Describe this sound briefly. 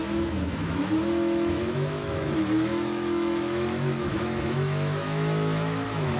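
Drag race car engine idling with a steady low rumble.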